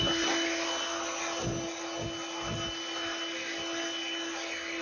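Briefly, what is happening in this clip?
Corded stick vacuum cleaner switched on.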